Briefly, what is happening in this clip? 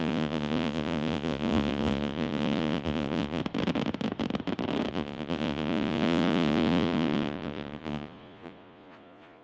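Aerial fireworks barrage.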